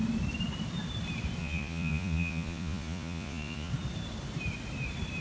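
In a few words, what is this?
bird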